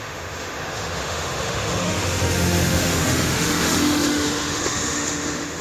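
A motor vehicle passing by: a steady engine hum with road noise that swells to its loudest about three seconds in, then fades away.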